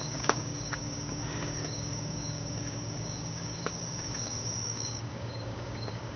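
Evening insect chorus of crickets: one insect chirps steadily about twice a second, while a continuous high trill stops about four and a half seconds in. A few soft clicks sound over it.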